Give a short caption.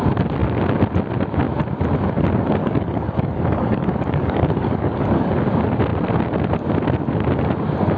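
Train running at speed, heard from alongside the carriage: a steady rumble from the train on the track, with wind buffeting the microphone.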